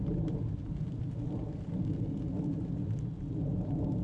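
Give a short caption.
Small 3-inch toothpick FPV quadcopter's motors buzzing in flight over a steady low rumble.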